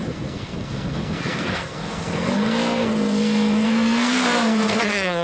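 Volvo rally car at speed on a gravel stage. A rough rush of wind and gravel noise comes first, then about two seconds in the engine comes in loud and close at high, steady revs. Its pitch rises a little, then drops sharply near the end.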